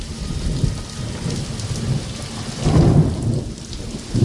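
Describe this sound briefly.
Heavy thunderstorm rain with hail pelting down in a dense, continuous clatter of impacts.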